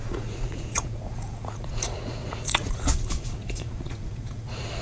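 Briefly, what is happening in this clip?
Close-miked chewing of crunchy baked Mexican clay pot pieces: irregular sharp crunches as the clay breaks between the teeth.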